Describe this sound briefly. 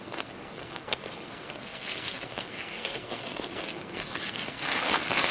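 A person chewing a mouthful of cheeseburger close to the microphone.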